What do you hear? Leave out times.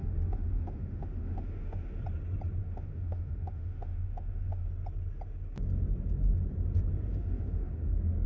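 Car driving, heard from inside the cabin as a steady low rumble of engine and road.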